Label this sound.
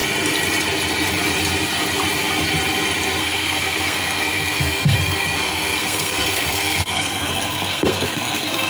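water tap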